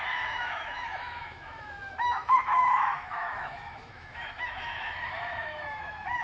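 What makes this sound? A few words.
rooster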